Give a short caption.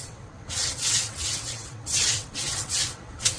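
Floured hands rubbing together to scrape sticky bread dough off the palms and fingers: faint, irregular dry rubbing strokes.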